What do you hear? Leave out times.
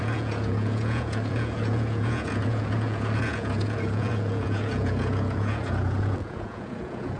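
Kubota M6240 tractor's four-cylinder diesel engine running steadily under load while pulling a disc plow through dry soil.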